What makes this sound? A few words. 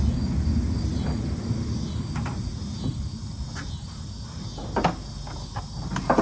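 insects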